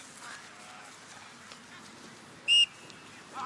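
One short, sharp referee's whistle blast about two and a half seconds in, over faint sideline voices. A brief knock comes just after the start.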